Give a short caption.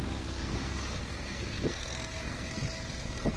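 Kettenkrad half-track's four-cylinder Opel petrol engine idling steadily with an even low hum.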